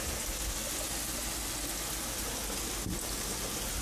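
Sliced mushrooms sizzling steadily in a frying pan as they sauté, nearly done. There is a single light knock about three seconds in.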